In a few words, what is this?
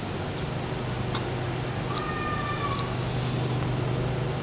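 cricket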